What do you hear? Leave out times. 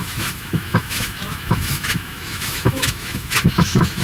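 Irregular knocks, clicks and short rubbing scrapes of wooden box parts and a metal rod being handled and set down on a wooden workbench.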